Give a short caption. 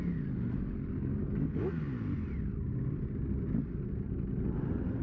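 Superbike engines, the rider's own Ducati among them, idling and being blipped at low speed.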